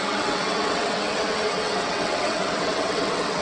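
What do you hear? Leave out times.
CNC bridge saw at work on a slab: a steady, loud hiss over machine hum.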